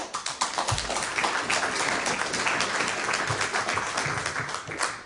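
Audience applauding: many hands clapping together, starting at once and dying away near the end.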